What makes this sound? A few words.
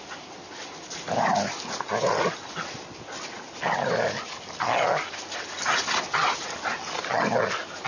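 dog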